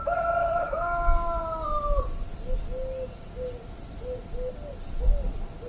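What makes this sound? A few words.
rooster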